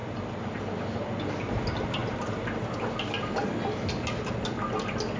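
Olive oil poured in a thin stream from a large glass bottle into a metal stockpot: a steady trickle with many small irregular splashes and ticks.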